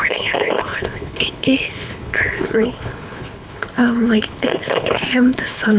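A woman speaking quietly, much of it whispered.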